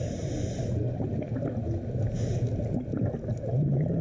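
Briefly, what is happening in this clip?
Scuba breathing heard underwater.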